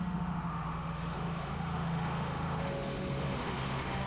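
Jet airliner on final approach to land, its engine whine growing louder as it nears. A steady low hum lies underneath.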